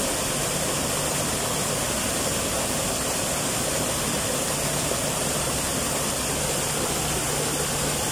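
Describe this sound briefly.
Small garden waterfall: two thin streams of water falling over rocks and splashing into a shallow pool, a steady, even rush of water.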